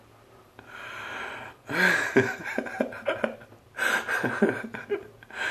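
A man laughing hard: a breathy wheeze about a second in, then two bouts of short pulsed laughs, ending in a breathy wheeze.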